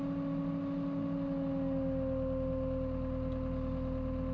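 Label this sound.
tractor engine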